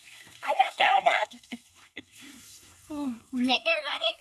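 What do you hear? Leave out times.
A person's high-pitched wordless vocalizing in short bursts, with a garden hose spraying water faintly underneath.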